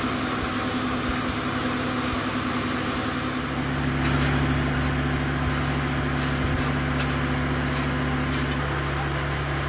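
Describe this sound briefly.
A steady low engine or motor hum with voices in the background, its pitch shifting a couple of times.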